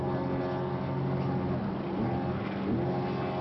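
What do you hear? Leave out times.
Cigarette boat's engines running hard at speed, a steady loud drone.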